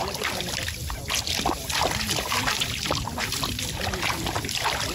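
Shallow paddy water sloshing, with short irregular splashes, as rice seedlings are pushed by hand into flooded mud.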